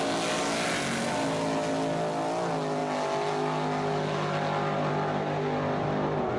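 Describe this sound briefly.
Drag-race car engines.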